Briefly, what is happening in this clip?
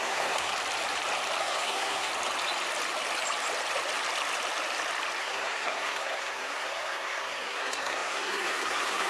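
Small forest brook babbling steadily as it flows through a shallow channel.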